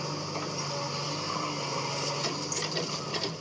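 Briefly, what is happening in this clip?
JCB 3DX backhoe loader's diesel engine running steadily while it works soil with the front loader bucket.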